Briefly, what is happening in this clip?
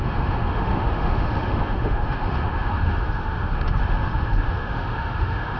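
Several police car sirens wailing.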